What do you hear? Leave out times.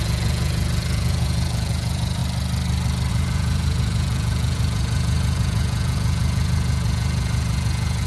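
Honda Accord 2.0T's turbocharged four-cylinder engine idling steadily.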